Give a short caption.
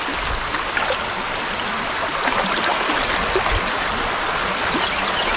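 River water rushing steadily, as through a riffle, with a few louder swells.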